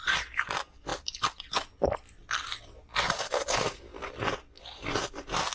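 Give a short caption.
Close-miked crunching of hard ice being bitten and chewed: a continuous run of sharp cracks and crackles, one bite after another.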